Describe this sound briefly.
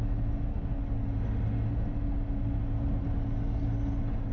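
Bobcat E42 mini excavator's diesel engine running steadily at working speed.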